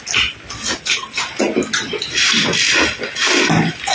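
Two people eating puffed rice by hand: irregular crunching and rustling as the dry muri is chewed and mixed in the plates with the fingers.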